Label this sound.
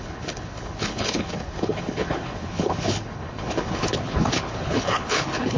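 paper rustling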